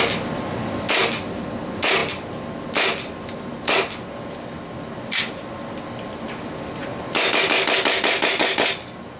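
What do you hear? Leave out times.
WE 1911 gas blowback airsoft pistol firing on green gas.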